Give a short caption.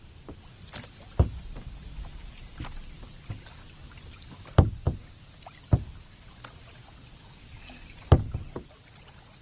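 Kayak paddling.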